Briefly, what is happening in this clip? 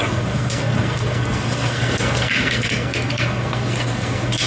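Kitchen knife cutting through stacked slices of white bread and knocking against the cutting board beneath: several sharp clicks and knocks at irregular intervals, over a steady low hum.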